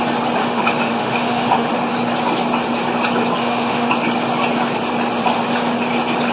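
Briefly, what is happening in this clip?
Aquarium water circulation: water running and trickling steadily through the filtration and a hang-on breeder box, with a steady low hum underneath.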